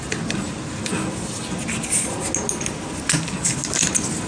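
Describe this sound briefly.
Scattered small metallic clicks and clinks of flat wrenches on the collet nut of a micro air die grinder as a mounted bit is being changed.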